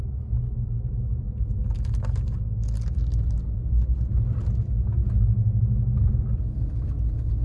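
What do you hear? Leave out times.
Cabin of a highway coach on the move: steady low engine and road rumble.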